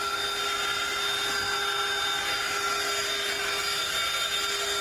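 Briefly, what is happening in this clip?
Dirt Devil Quick Flip Pro cordless handheld vacuum running steadily with a high motor whine and a shifting rush of air as it is worked over car floor carpet.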